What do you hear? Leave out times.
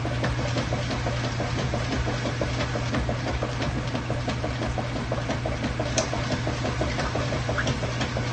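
Kenmore Ultra Fabric Care top-loading washer running with a KitchenAid Dual Action Agitator fitted: a steady motor hum with a fast, even mechanical rattle over it.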